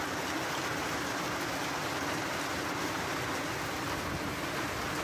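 Heavy hailstorm: hailstones and rain falling hard and steadily, a dense hiss with many small ticks of stones striking.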